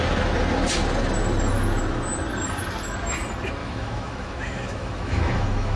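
Road traffic: a heavy vehicle's engine running, with a brief sharp hiss about half a second in.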